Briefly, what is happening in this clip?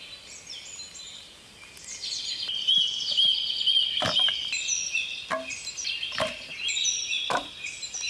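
Sharp wooden knocks of a sharpened log stake being driven into clay soil, a few scattered ones.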